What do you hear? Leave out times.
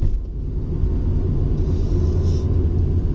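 Steady low rumble of a car's engine and tyres heard from inside the cabin while driving on the open road, dipping briefly in loudness a few times.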